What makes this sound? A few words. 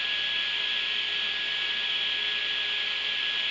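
table saw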